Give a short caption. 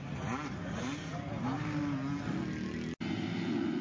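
Dirt bike engines revving hard, pitch rising and falling repeatedly as the riders work the throttle and shift through the turns. The sound changes abruptly several times, at shot changes.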